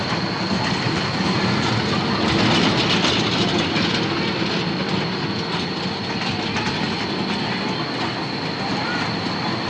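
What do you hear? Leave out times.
Children's electric ride-on toy train running along its steel loop track, a steady rattling rumble of small wheels on the rail, with a constant high whine.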